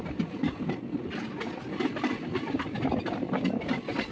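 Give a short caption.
Passenger train coach wheels clattering over the pointwork and rail joints of the station tracks: a quick, irregular run of clicks and knocks over a steady rumble of the moving train.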